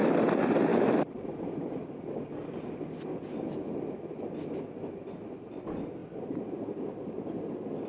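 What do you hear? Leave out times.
Loud, steady wind rushing over the microphone of a camera mounted on a flying hang glider's wing.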